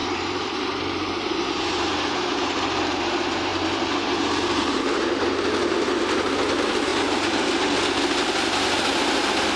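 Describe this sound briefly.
Wheat thresher running steadily while wheat straw is fed into it.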